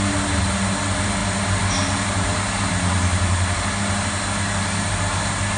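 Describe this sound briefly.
Kitchen machinery running: a steady low hum with an even rushing noise over it.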